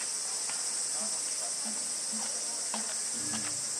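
Cicadas droning steadily in a high pitch, with a few faint clicks.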